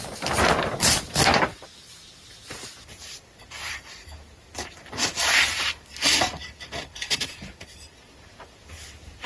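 Canvas and tarp rustling and scraping as a wall tent is being rigged, in irregular bursts, loudest about half a second to one and a half seconds in, followed by a string of shorter rustles.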